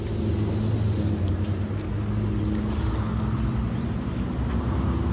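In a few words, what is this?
road traffic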